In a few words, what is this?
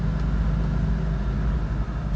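engine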